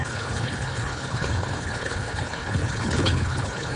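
Pot of vegetable stew simmering under a glass lid, a steady bubbling hiss over a low hum, with one brief clink about three seconds in.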